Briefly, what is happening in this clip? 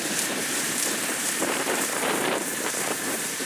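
Kubota DC70 combine harvester running as it cuts and threshes rice, its engine and machinery largely covered by gusty wind buffeting on the microphone, heard as a rough, uneven rushing noise.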